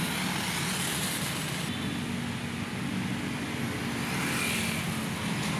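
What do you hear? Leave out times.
City street traffic: motorcycles and cars driving past close by, engines running, swelling and fading as each passes.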